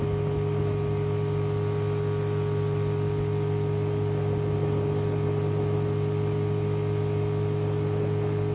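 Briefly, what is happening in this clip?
Outboard motor on a flats skiff running steadily at speed, with the rush of water off the hull.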